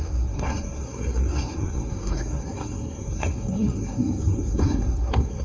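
Insects chirring in a steady, high-pitched drone, with a couple of sharp clicks about three and five seconds in.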